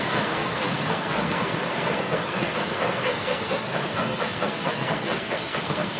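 Steam train running away along the line, with hissing and a regular beat of about four a second that slowly fades.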